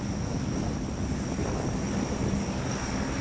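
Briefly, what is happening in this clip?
A Lockheed WP-3D Orion's four Allison T56 turboprop engines running as the aircraft taxis. It is a loud, steady propeller drone with a thin, high turbine whine held throughout.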